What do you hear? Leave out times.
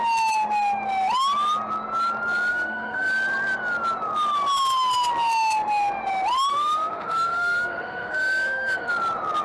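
Fire engine siren wailing.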